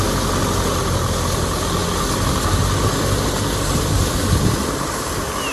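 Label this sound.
tractor engine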